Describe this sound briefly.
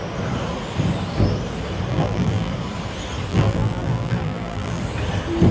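1/10-scale electric RC stadium trucks with 13.5-turn brushless motors racing: the motors whine up and down in pitch as they accelerate and brake. There are several sharp knocks as trucks land jumps and hit the track.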